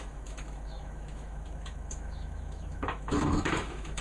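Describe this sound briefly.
A plastic car headlight housing being handled and set down on a workbench.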